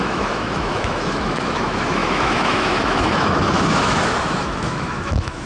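Surf washing onto the beach with wind on the microphone, rising as a wave surges in about three and a half seconds in. A single low thump comes just before the end.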